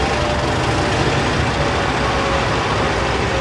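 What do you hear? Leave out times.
Daedong PX-series tractor's diesel engine running steadily near idle, about 840 rpm, as the tractor creeps along at walking pace.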